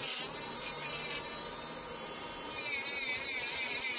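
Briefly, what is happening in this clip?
Electric nail drill (e-file) running with a steady whine while its bit grinds on a nail, in repeated bursts of high, scratchy filing noise whenever the bit bears on the nail.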